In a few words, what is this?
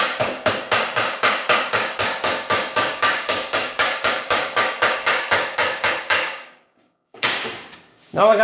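hammer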